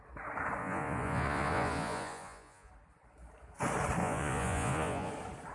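Sea surf breaking and washing up the sand in two surges: one swells about half a second in and dies away after a couple of seconds, and a second crashes in suddenly near the four-second mark and keeps rushing.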